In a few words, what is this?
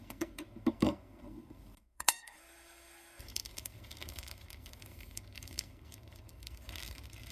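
plastic packaging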